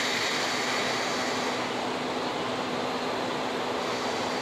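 EF65 electric locomotive standing at a station platform, its onboard machinery giving off a steady hum with a low steady tone. A high hiss at the start dies away about two seconds in.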